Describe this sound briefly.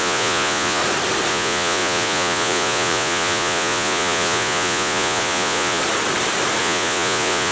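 Mountain stream cascading over boulders in a string of small falls.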